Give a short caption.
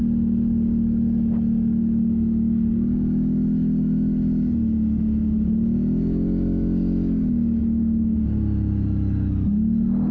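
CFMoto 1000 ATV's V-twin engine running under way, holding a steady note most of the time.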